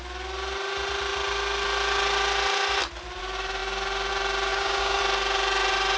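Dart Zone Thunderbolt electric semi-auto blaster firing darts. Its motors whine at a steady high pitch, with three sharp shots about three seconds apart. The whine dips briefly after each shot and climbs back up.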